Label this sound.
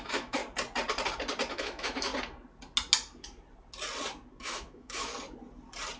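chopsticks strainer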